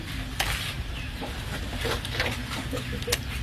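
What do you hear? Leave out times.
Chickens clucking, a few short falling calls, over scattered clicks and a steady low rumble.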